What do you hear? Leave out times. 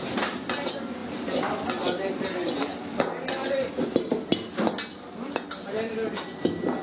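Chicken fried rice sizzling in a steel wok while a steel ladle stirs and scrapes through it, with frequent sharp clinks of the ladle against the pan.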